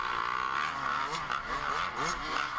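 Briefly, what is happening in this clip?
Dirt bike engine revving up and down over and over as it is ridden hard along a rough trail, with other dirt bikes close by.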